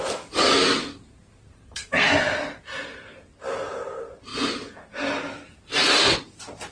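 A man breathing hard and fast, panting from exertion during a long set of burpees, about one loud breath a second, with the strongest one near the end.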